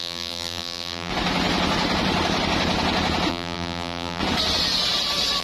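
Engine-driven homemade circular saw bench ripping a hardwood board, with the engine running steadily underneath. The high cutting whine stops about half a second in as the board clears the blade, leaving the saw running free, and starts again near the end as the next board is fed in.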